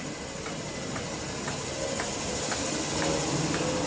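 Class 318 electric multiple unit pulling out of a station, its motor tones rising and growing louder as it accelerates. A sharp tick sounds about twice a second throughout.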